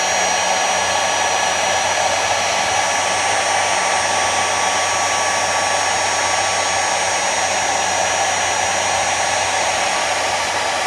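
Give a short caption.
A 1500-watt dual-temperature heat gun blows hot air steadily at a steady pitch onto the edge of a Kydex sheath to soften it for reshaping.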